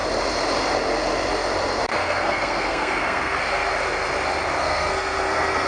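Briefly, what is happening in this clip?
The Rolls-Royce Tyne turboprops of a Transall C-160 running on the ground.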